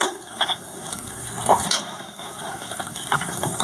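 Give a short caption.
A hand tool scraping and brushing old gasket residue off the metal flange of a tractor's thermostat housing, in quick scratchy strokes.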